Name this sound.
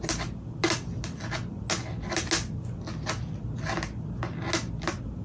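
action figure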